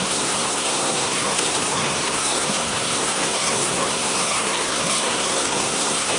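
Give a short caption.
Heavy rain falling steadily: a dense, even hiss with scattered sharper drop ticks.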